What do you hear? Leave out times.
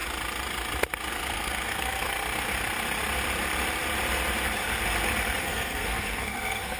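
Onboard sound of a go-kart at racing speed: the kart's engine rising and falling in pitch through the corners under a steady rushing noise, with a few brief sharp knocks.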